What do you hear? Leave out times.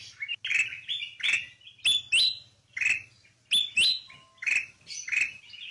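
Kutilang emas (ruby-throated bulbuls) calling noisily and without a break.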